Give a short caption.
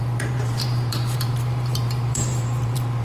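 Irregular small metallic clicks and ticks of a hand tool working the tuning pins and bass string wire of an antique Erard piano.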